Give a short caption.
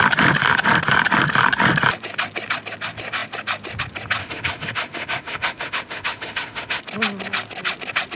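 Bow drill in use: a wooden spindle spun rapidly back and forth in a wooden hearth board, making a fast, rhythmic rasping scrape.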